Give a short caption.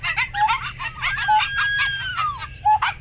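A pack of coyotes howling and yipping together: a dense chorus of quick high yips mixed with a few longer wavering howls that rise and fall.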